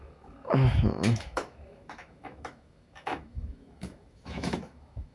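Scattered light clicks and knocks of hands handling test gear and a clamp meter, with two brief wordless voice sounds from a man, about a second in and again near the end.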